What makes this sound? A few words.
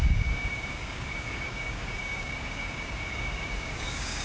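quadcopter drone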